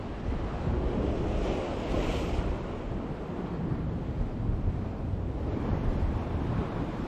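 Sea waves washing against shoreline rocks, with wind rumbling on the microphone; one wave comes in louder about one and a half seconds in.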